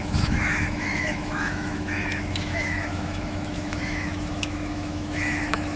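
Birds calling over and over in short calls, over a steady low hum.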